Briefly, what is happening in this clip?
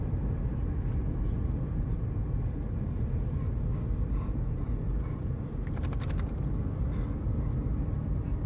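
Steady road and engine noise of a car being driven, heard from inside the cabin as an even low rumble, with a short clatter late on.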